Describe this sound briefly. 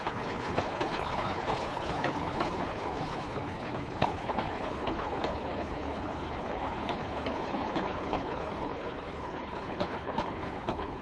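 Two Caledonian Railway steam locomotives, 828 and 419, double-heading a train past.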